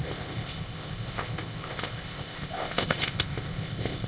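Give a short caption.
Steam hissing steadily from a small model guillotine steam engine as steam is first let into it.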